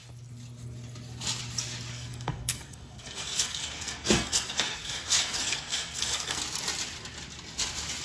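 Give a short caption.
Seasoned salt shaken from a plastic shaker bottle over roasted pumpkin seeds in a ceramic dish: irregular short rattling shakes, with granules pattering onto the seeds.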